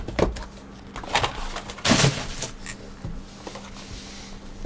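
Sealed cardboard trading-card boxes handled and set down on a tabletop: a few light knocks, then a brief scraping rustle about two seconds in as they are slid into a stack.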